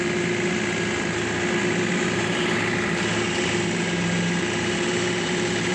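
John Deere 3025E compact tractor's three-cylinder diesel engine running steadily, heard from the operator's seat.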